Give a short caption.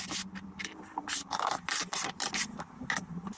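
Marbles rolling through the grooves and tunnels of a wooden Cuboro marble run, rumbling along the channels with many clicks as they drop and knock against the wooden blocks.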